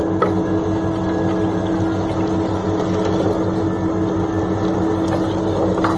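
Chicken frying in oil in a clay handi and being stirred with a spatula. There are a few light knocks and scrapes against the pot shortly after the start and near the end, all over a steady low hum.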